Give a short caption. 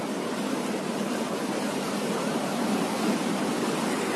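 Mountain river rapids.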